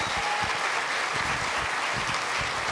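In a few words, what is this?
applause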